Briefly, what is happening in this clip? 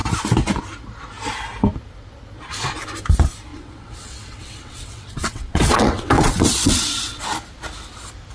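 Paper instruction manual rustling as its pages are handled and folded open, in irregular bursts with a few soft knocks.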